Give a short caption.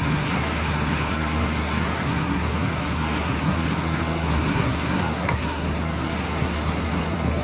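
Heavy diesel engines of a Liugong crawler bulldozer and a dump truck running steadily under load.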